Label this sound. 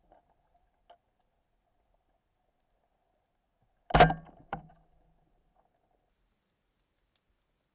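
knock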